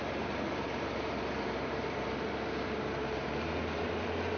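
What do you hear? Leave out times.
Large diesel tractor engines working as they push and pack corn silage, their pitch rising and falling as they load up and ease off.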